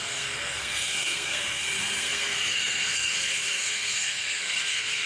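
A loud, steady rasping noise that runs without a break.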